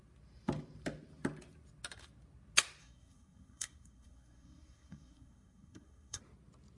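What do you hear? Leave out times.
A wooden board being handled on a wooden workbench: hands rubbing and sliding it.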